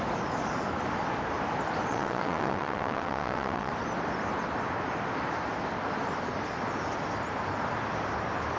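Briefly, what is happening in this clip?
Steady din of city road traffic: an even rushing noise with a low rumble underneath.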